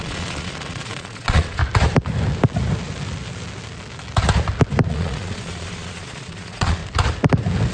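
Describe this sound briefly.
Fireworks display.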